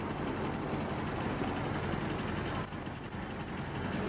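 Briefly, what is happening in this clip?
City street traffic with small motor vehicle engines running.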